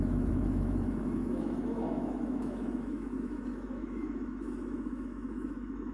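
Earthquake simulator running a shaking cycle: a steady low mechanical rumble. Its deepest part drops away about half a second in, and the sound eases slightly after that.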